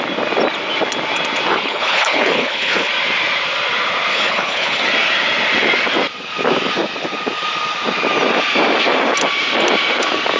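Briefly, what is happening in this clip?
Airbus A321 jet engines running with a steady whine at low power, overlaid by gusting wind buffeting the microphone.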